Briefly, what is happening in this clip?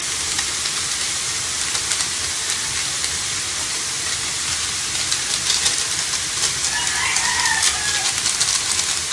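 Sliced bitter gourd sizzling steadily in a wok, with the utensil clicking and scraping against the pan as seasoning is stirred in.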